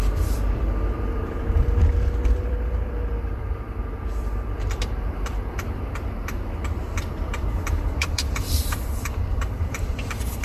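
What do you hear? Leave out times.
Mercedes-Benz W124 220CE coupe on the move: the 2.2-litre four-cylinder engine running under a steady low road rumble.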